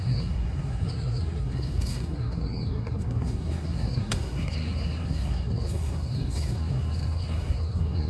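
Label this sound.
bird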